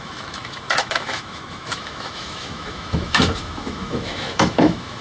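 Scattered clicks and clunks of metal hardware being handled and fitted. There are sharp clicks about a second in, then two louder, deeper knocks later on; the last is the loudest.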